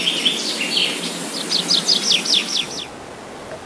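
Songbird singing: a fast trill of short high chirps, then a quicker run of falling notes that stops about three seconds in.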